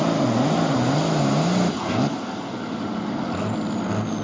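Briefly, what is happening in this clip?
John Deere hot farm tractor's 466 cubic-inch turbo diesel under full throttle pulling the sled. Its note sinks as the engine loads down.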